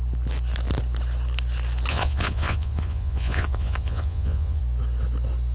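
A steady low hum with a handful of short, sharp clicks scattered through the first four seconds, the loudest pair a little over two seconds in.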